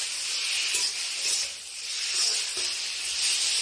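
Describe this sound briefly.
Taro leaves and fish heads sizzling loudly in hot oil in a steel wok, stirred and scraped over and over with a metal spatula.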